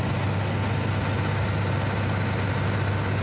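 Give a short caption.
Passenger launch's engine running steadily at cruising speed, a loud low drone over the rush of water along the hull.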